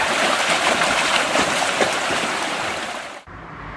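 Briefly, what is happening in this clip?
Shallow stream rushing over rocks, with several sharp splashes as someone wades and grabs in the water.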